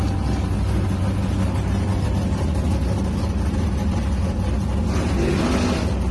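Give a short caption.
Drag race car engines at a dragstrip, rumbling loudly at idle, with a few short throttle blips.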